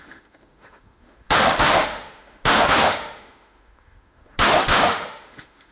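Semi-automatic pistol fired six times in three quick pairs, each pair a fraction of a second apart and the pairs about a second apart. The shots are very loud and each rings out briefly.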